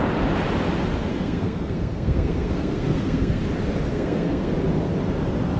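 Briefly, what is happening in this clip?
Ocean surf breaking and washing up a sandy beach.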